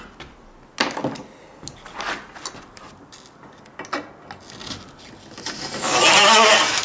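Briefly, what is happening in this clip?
Cutting and handling a sheet of XPS foam board against a metal straightedge: a series of knocks and clicks, with a few longer scraping passes.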